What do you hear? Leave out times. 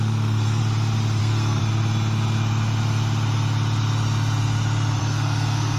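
The diesel engine of an articulated underground mining vehicle running steadily at one speed.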